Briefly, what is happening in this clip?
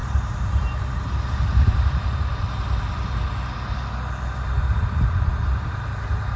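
Komatsu PC130 crawler excavator's diesel engine running steadily, a deep uneven rumble.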